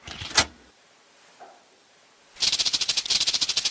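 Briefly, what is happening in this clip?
Scattered light clicks and knocks from hands working a Mettler laboratory balance.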